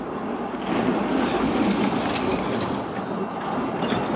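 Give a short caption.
Narrow-gauge Quarry Hunslet steam train passing close by: carriages and locomotives rumbling over the rails with sharp clicks at the rail joints.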